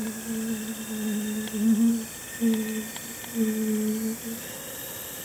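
A person humming on a low, nearly steady pitch: one long note of about two and a half seconds, then a few shorter ones, stopping about four seconds in.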